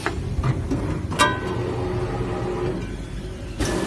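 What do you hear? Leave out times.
2600 mm kitchen towel rewinding machine running.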